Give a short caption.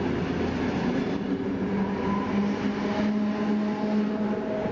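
A Mat '64 Plan V electric multiple unit pulling out.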